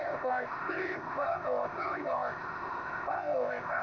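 A male commentator's voice talking over a steady crowd roar in an arena.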